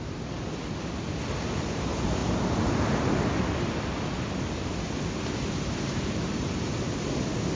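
Ocean surf breaking on a beach: a steady wash of waves that swells about one and a half to two and a half seconds in.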